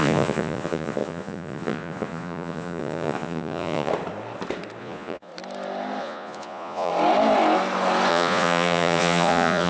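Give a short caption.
Rally cars passing one after another at speed on a snowy stage, engines revving high and dropping through gear changes, with hissing noise from the tyres on the snow.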